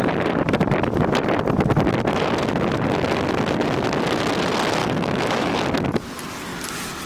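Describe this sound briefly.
Wind buffeting the microphone over the rumble of a car driving on a snow-covered road, loud and rough.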